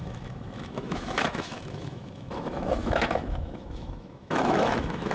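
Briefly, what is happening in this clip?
Skateboard wheels rolling on concrete, broken by about five sharp clacks as the board and wheels strike a curb while being ridden up it.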